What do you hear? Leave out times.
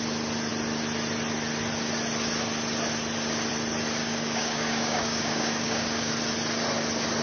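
Hot-water pressure washer jet (2000 PSI at 5 GPM) hissing as it blasts the truck's tyres and wheels, over a steady machine hum.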